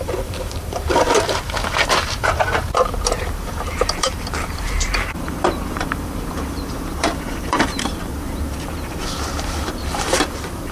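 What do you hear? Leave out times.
Handling noises.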